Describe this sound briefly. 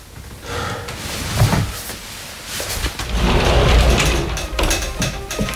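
Scattered knocks and rustling.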